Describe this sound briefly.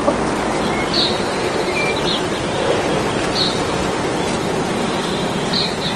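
Domestic hens clucking softly.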